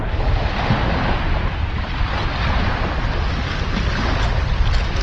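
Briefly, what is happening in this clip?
Wind buffeting the microphone over small lake waves washing onto the shore.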